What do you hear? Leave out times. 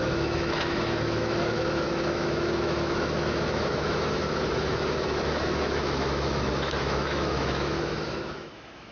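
Komatsu PC130 hydraulic excavator's diesel engine running while it works.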